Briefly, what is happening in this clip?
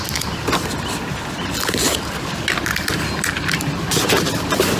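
Clear tape pulled off a dispenser and pressed onto a cardboard shoebox.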